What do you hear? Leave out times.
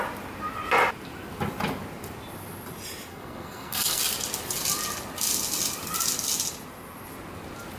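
Kitchen prep.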